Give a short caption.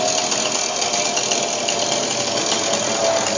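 Two-stroke chainsaw idling steadily.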